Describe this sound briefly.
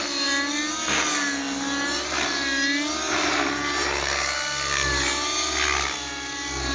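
Velocity 50 radio-controlled helicopter with a YS 56 glow-fuel engine in flight: the engine and rotor whine rise and fall in pitch over and over as it manoeuvres.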